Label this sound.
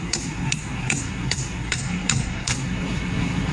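hammer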